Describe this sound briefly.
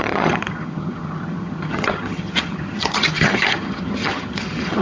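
Pages of a small paper rules booklet being handled and turned.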